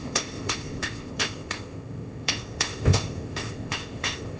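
Hammer striking metal again and again, about three ringing blows a second, with a short pause around two seconds in: driving the front axle out of a 2003 Honda CR250's front hub.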